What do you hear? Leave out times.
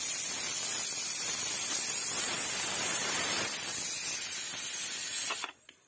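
Aluminium pressure cooker venting steam through its weighted valve.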